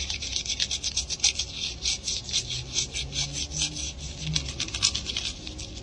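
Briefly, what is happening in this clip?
Toothbrush scrubbing a gold grill covered in toothpaste foam, with rapid up-and-down strokes making a soft scratchy hiss.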